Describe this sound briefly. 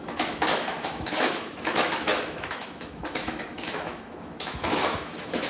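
A beagle chewing and shoving an empty plastic bottle across a tile floor: irregular crackling and crinkling of the plastic, with clatters as the bottle knocks on the tiles.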